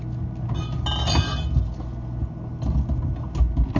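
Food being handled at an open refrigerator: small knocks and rustles, with a glass clink that rings briefly about a second in, over a steady low hum. The refrigerator door shuts with a knock at the end.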